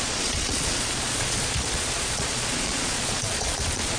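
Computer keyboard keys clicking as a short command is typed: a few scattered, uneven keystrokes, faint, over a low steady hum.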